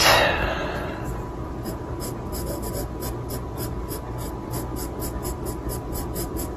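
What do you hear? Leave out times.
Pastel pencil scratching on Pastelmat paper in many short, quick strokes, faint over a steady low hum.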